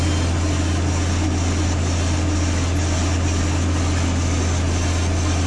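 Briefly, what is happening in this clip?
Massey Ferguson 8210 tractor's diesel engine running steadily under load while pulling a disc harrow, a deep even drone.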